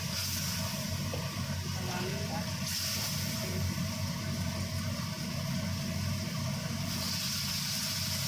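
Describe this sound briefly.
Duck pieces and spice paste sizzling as they are stir-fried in a wok, the hiss swelling now and then as the food is turned, over a steady low hum.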